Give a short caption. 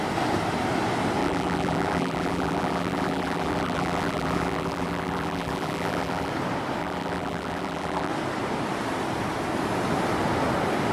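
Sea waves breaking and washing over a flat rocky shoreline.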